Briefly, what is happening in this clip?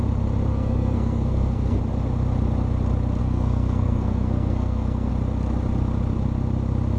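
BMW R1200 GS Adventure's flat-twin boxer engine running steadily while the motorcycle cruises along an open road, heard from the bike along with the rush of wind.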